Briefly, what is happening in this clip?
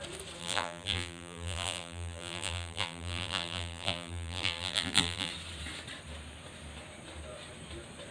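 Litti dough balls being turned by hand as they roast on charcoal.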